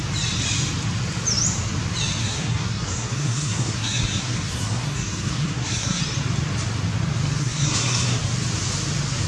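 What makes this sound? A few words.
bird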